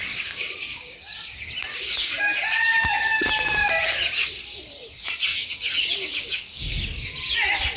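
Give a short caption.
Village birds chirping steadily.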